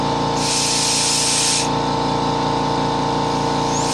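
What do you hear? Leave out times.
Air blower running, a steady rushing hiss of the air jet that keeps a marble floating.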